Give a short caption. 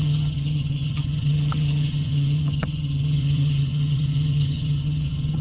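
Quad bike (ATV) engine running at low speed, its note rising and falling with the throttle. Scattered clicks and knocks come through as its front plough blade pushes dirt and stones.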